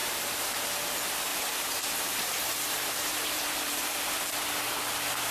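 Greenhouse circulation fans running steadily: an even hiss of moving air over a low motor hum.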